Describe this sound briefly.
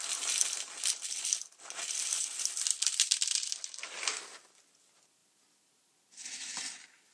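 Jolly Pong puffed wheat cereal poured onto the top of a drink in a tall glass.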